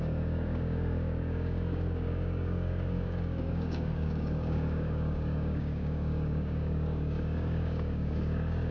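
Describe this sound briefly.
Honda Ruckus scooter's small four-stroke single-cylinder engine running steadily under way, riding over a rough dirt track, with only slight changes in pitch.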